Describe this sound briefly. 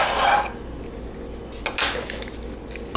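Clear plastic blister packaging crinkling as it is handled.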